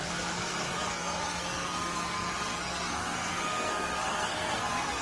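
Steady machine hum in a cruise ship cabin, with a constant low tone under an even hiss.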